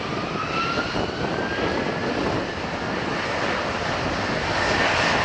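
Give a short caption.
Airbus A330-200 twin jet engines on the take-off run.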